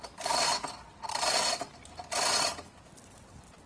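Manual chain hoist (chain block) lifting a heavy boulder: four pulls on the hand chain, about a second apart, each a short burst of chain and mechanism noise, then a single click near the end.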